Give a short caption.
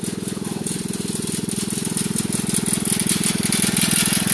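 Go-kart's small single-cylinder engine running while it pulls branches with a tow strap.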